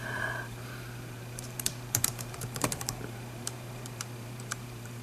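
Computer keyboard being typed on: sparse, irregular key clicks as a few words are entered, over a steady low hum.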